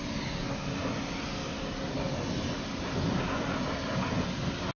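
Water spraying onto a car being washed: a steady, loud hiss that cuts off abruptly about four and a half seconds in.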